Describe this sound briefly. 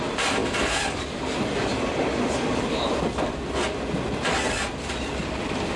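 Diesel railcar running, heard from inside the driver's cab: a steady low engine hum under the wheels clicking over rail joints.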